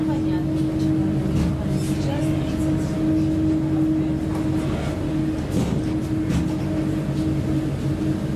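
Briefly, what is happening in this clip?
Steady drone of a ferry's engines with a constant hum, heard from the open deck, with passengers' voices faintly in the background.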